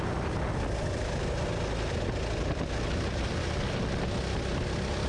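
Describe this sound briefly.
Racing kart engine heard from on board at race pace, running continuously with its note rising and falling as the kart accelerates and slows through the corners.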